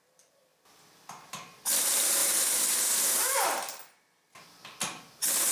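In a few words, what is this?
impact wrench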